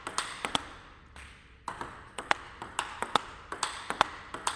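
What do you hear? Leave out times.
Table tennis rally of forehand drives: a plastic ball struck back and forth by rubber-faced rackets, one faced with the Nittaku Genextion rubber under test, and bouncing on the table.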